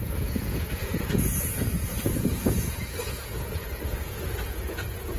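Loaded coal cars of a freight train rolling past: a steady low rumble of steel wheels on rail, with scattered clicks at the rail joints. A brief high wheel squeal comes about one and a half seconds in.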